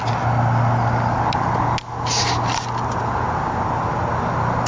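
Steady outdoor background noise with a low hum, broken by four sharp handling clicks on the camera microphone as it is moved.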